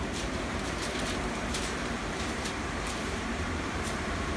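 Steady workshop machine hum with a low rumble, broken by scattered light ticks and rustles.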